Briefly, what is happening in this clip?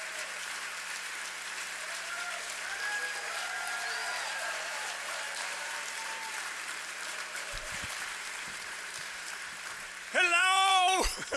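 A large audience applauding steadily, with a few voices among the clapping.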